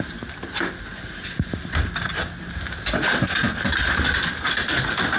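A dog's claws tapping and scratching lightly and irregularly on a hardwood floor as its paws reach under a closed door, with one louder knock about one and a half seconds in.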